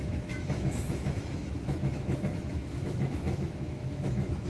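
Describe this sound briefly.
Container freight train's flatcars rolling past at close range.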